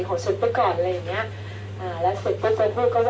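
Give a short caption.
A woman speaking into a microphone, lecturing in Thai, with a steady low hum underneath.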